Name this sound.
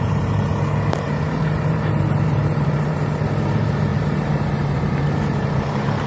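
truck engine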